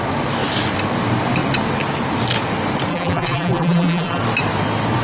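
A person slurping noodles about half a second in, then chewing, with several short sharp clicks, over a low steady hum.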